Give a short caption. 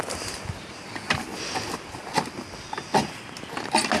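Plastic bucket of a CAT Rolly Toys ride-on backhoe digging into dry soil, leaves and twigs: irregular scraping, crunching and snapping, with clicks and knocks from the toy's digging arm.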